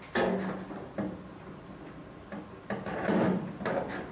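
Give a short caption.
Cleco temporary fasteners being fitted into drilled holes in thin aluminium aircraft skin.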